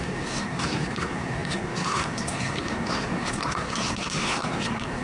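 Baking parchment lining a cake tin crinkling and rustling in many short, light crackles as hands fold and crimp the edge of puff pastry against it.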